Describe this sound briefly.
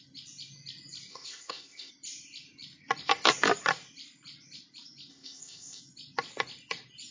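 Small birds chirping quickly and steadily in the background. Short clusters of sharp clacks stand out over them.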